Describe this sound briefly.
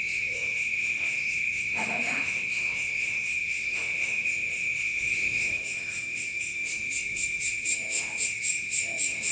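Night insects calling in the countryside.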